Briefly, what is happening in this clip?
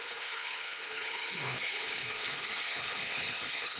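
Small electric leg actuators on a 1/12-scale model missile launcher running together with a steady whine as they slowly lower the legs.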